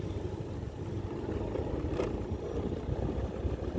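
Motorcycle engine running steadily while riding along a wet road, with a low rumble of road and wind noise and a single brief click about two seconds in.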